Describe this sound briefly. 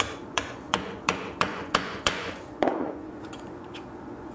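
Mallet tapping a metal eyelet setter down onto an eyelet and anvil, setting the eyelet through leather.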